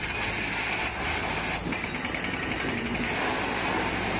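Truck-mounted borewell drilling rig drilling: engine and air compressor running loud and steady while the drill string turns, with a fast, even hammering clatter from the bit.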